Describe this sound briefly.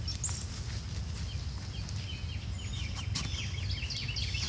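Gloved hand raking through loose potting soil, giving soft rustling with scattered small clicks over a steady low rumble.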